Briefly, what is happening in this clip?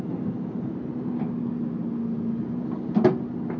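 Backhoe loader's diesel engine running steadily with a low, even hum.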